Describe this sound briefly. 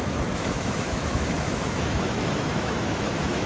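Steady rushing of a mountain stream pouring over a low concrete weir into a pool, an even white-water hiss without breaks.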